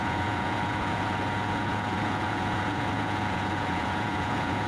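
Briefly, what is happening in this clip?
Hafco AL336 metal lathe running steadily while its tool turns a taper on a metal bar, with a constant high whine over a low hum.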